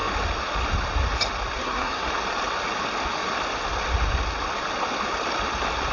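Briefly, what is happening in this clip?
Mountain stream water running over rocks, a steady rushing.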